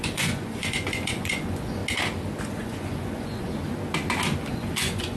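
Scattered small clicks and taps from hands handling wire leads at the coil terminals of relay sockets, with the loudest clicks about half a second and five seconds in.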